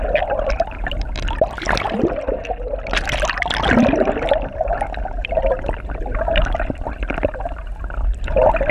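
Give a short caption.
Underwater sloshing and gurgling, with bubbles and turbulent water churning against a camera submerged beside a boat's hull.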